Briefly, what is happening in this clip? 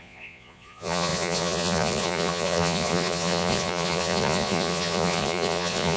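Water from a hand pump's spout gushing into a partly filled aluminium bucket.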